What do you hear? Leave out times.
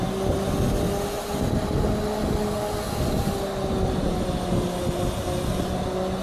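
Steady machine hum with a few held tones over a constant low rumble.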